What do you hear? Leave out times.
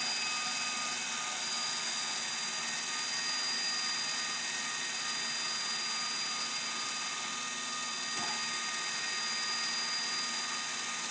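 Sharp 8x20 automatic cylindrical grinder running its internal grind cycle. It makes a steady machine whine with several high steady tones over a hiss, with a few faint clicks along the way.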